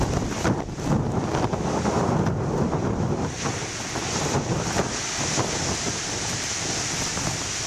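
Heavy surf breaking and washing over shoreline rocks, mixed with strong wind buffeting a camcorder microphone wrapped in plastic wrap. Together they make a steady, loud noise with a low rumble.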